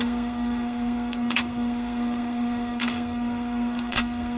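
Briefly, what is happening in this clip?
Light clicks and taps of an LED light strip and a cardboard shoebox lid being handled on a counter, about eight scattered through, over a steady low hum.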